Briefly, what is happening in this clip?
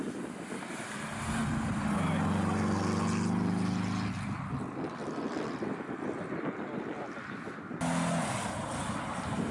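Classic rally cars accelerating hard away on a tarmac stage, one car after another, with the engine note rising through the gears on each run. The sound breaks off abruptly a few times as the next car begins.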